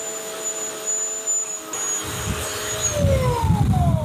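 Bosch electric chainsaw running at full speed with a steady whine, cutting into a block of deadwood. About three seconds in the trigger is released and the motor winds down, its whine falling in pitch.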